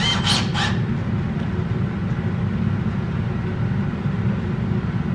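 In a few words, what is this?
cordless drill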